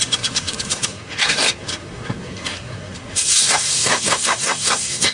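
Pneumatic impact wrench hammering the front wheel's lug nuts loose, with air hissing. It comes in short hissing bursts: one about a second in, then a quick run of about eight pulses near the end.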